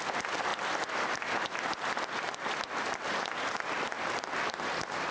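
A hall audience applauding: many hands clapping at a steady, dense level throughout.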